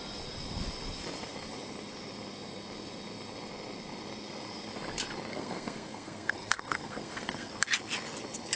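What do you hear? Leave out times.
Curry ingredients sizzling steadily in an iron frying pan on a camping gas stove.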